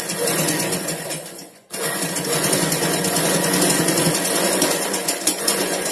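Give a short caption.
Black domestic sewing machine stitching a seam through blouse fabric, running in a fast, steady rattle of needle strokes.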